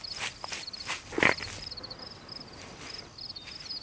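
Crickets chirping in a steady pulsing trill, with a few short rustling scrapes in the first two seconds, the loudest about one and a half seconds in.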